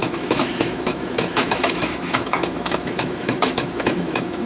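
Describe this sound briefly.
Wire balloon whisk beating egg yolks and sugar in a stainless steel bowl, its wires clicking rapidly and evenly against the metal.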